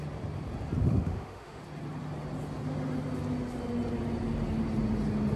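Electric tram approaching and pulling up close, its steady motor hum growing louder over street background noise. A brief low rumble about a second in.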